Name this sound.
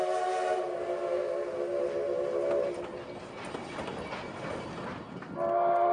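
steam whistle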